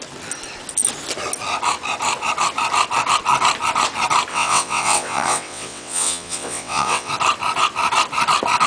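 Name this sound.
dog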